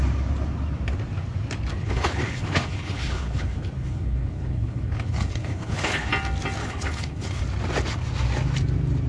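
Motorcycle 525 O-ring roller chain clinking and rattling as it is handled at the rear sprocket: scattered light metallic clicks over a low steady rumble.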